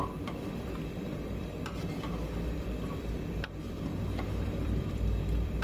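A long metal ladle stirring thick, bubbling chicken curry in a large aluminium pot, clinking against the pot several times, over the steady low rumble of a gas burner on high flame.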